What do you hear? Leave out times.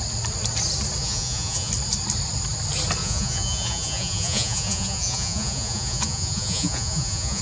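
Steady insect chorus of forest crickets or cicadas: two constant high-pitched tones held without a break, over a low rumble, with scattered faint clicks.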